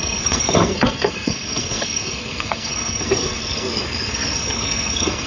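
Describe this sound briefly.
Insects chirring: a steady high-pitched trill that pulses in places, over a low steady hum and rumble.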